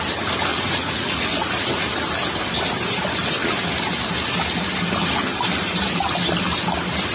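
Water trickling steadily.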